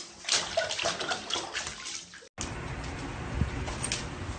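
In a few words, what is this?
bathtub water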